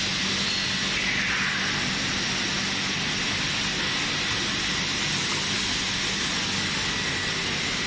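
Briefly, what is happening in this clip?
Machinery of a PVC pipe extrusion line running.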